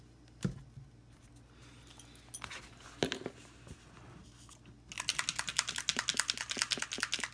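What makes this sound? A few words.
heat gun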